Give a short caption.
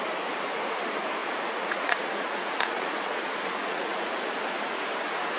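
Mountain river rushing steadily over rocks beneath a marble rock arch, a constant even roar of water.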